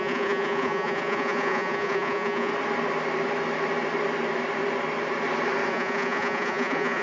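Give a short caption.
Light aircraft's engine and propeller droning steadily, heard from inside the cabin, with a constant hum at a few fixed pitches over rushing noise.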